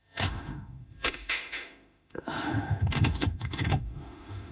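A single shot from a regulated .22 PCP air rifle, the RTI Prophet Performance: one sharp crack about half a second in. A fainter click follows about a second in, then a run of small clicks and low rustling as the rifle is handled.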